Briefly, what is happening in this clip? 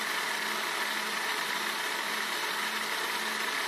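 Electric blender switched on and running steadily at speed, puréeing a red chili sauce in its plastic jar until it turns smooth, with a low pulsing hum under the motor's whir.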